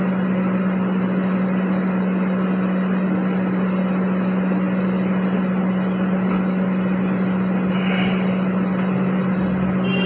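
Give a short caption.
Hot air rework station blowing steadily, a constant hum with airflow hiss, while glue is cleaned off a phone board where the RAM chip was removed.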